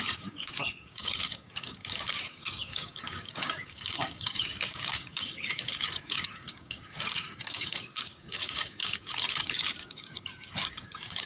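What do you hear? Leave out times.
Nunchaku being swung and caught in a continuous strike routine.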